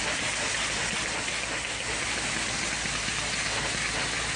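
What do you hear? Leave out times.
High-pressure water jet spraying a steady hiss against the sheet-metal rear doors and window of a minibus, with a steady low hum underneath.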